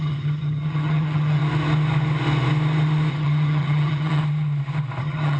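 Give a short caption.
Formula Basic single-seater race car's engine running hard at high revs.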